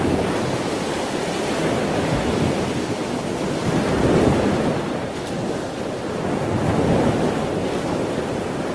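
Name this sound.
ocean waves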